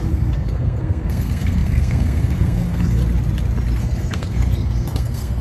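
A low steady rumble with faint crinkling and ticking as a strip of athletic tape, its paper backing peeled off, is handled and pressed onto a hand.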